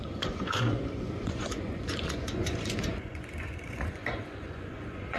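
Mechanical clicks from a road bike's rear hub and drivetrain: a sharp clack about half a second in, then a run of light ratcheting ticks, and a few more clicks near the end.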